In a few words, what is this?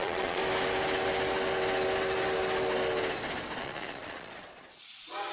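steam locomotive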